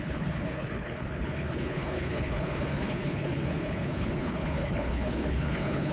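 Steady mechanical rumble with a faint hum running under it.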